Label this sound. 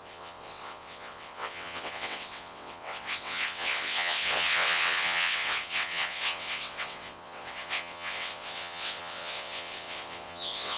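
footsteps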